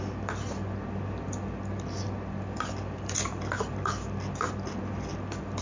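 Scattered short crinkles and clicks from a disposable plastic glove and the lid being worked off a small takeaway cup of rice, about half a dozen in all, over a faint steady hum.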